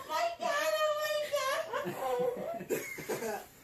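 High-pitched wordless crying: long wavering wails that break into a few short sobs about three seconds in.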